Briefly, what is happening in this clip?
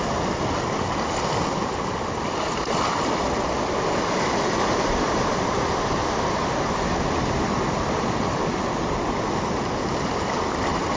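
Steady wash of the sea mixed with wind buffeting the microphone, a continuous rushing noise without any distinct events.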